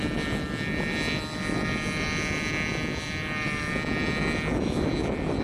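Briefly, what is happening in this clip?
Radio-controlled model airplane flying overhead: its motor and propeller give a steady whine whose pitch rises and falls as the plane turns and passes, over a low rushing noise.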